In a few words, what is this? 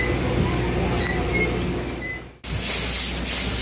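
steam engine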